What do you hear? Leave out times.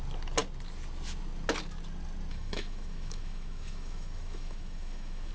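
Plastic trim and cargo floor panels in the back of a Toyota Avanza being opened and handled.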